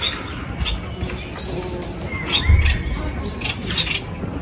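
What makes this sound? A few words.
bird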